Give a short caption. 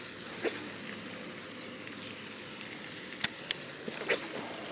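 Steady outdoor background noise with a few sharp clicks from a baitcasting rod and reel being handled.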